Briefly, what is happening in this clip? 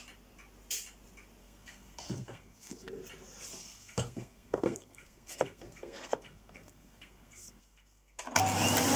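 Electrolux 345 cylinder vacuum cleaner being handled on the carpet.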